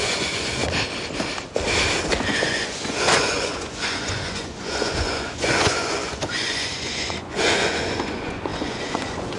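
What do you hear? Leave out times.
Quick footsteps on a stone mosaic floor in a large, echoing hall, with irregular sharp steps and knocks throughout.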